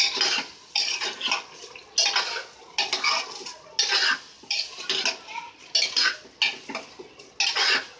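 Steel spoon stirring rice and vegetable masala in an aluminium pressure cooker, scraping and clanking against the pot about twice a second, as the rice is mixed in to fry.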